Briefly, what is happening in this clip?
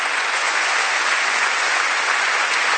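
A large standing audience applauding loudly and steadily, a long round of clapping.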